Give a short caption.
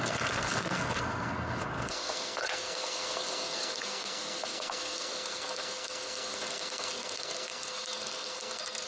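Sand mould being broken out of its wooden flask into a plastic tub.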